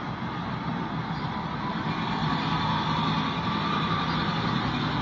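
A motor vehicle's engine running steadily, growing a little louder about halfway through.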